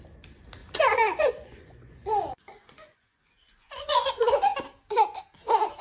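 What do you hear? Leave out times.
Toddler laughing in bursts.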